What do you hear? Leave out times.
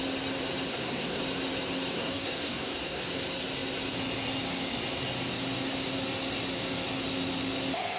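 Matsuura CUBLEX-25 CNC machine cutting metal: a loud, steady mix of cutting and spindle noise with humming tones.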